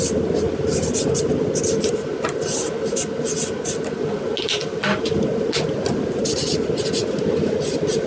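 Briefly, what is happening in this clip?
Felt-tip marker writing on lined paper: a series of short scratchy strokes as letters are drawn.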